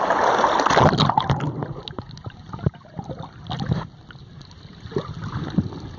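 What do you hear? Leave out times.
Underwater water noise heard through a waterproof action-camera housing: gurgling and sloshing with many short knocks.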